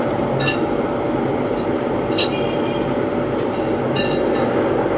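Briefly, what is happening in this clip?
Steady hum of workshop machinery around an opened shot-blasting tumble machine.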